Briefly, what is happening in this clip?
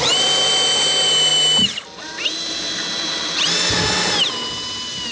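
Ridgid SubCompact brushless cordless drill boring small screw holes through the plastic wall of a toolbox, in about four separate runs. In each run the motor whine climbs in pitch in steps.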